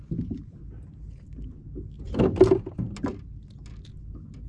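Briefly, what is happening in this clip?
Close handling noises as a small horse mackerel on a sabiki rig is swung aboard and gripped with fish pliers.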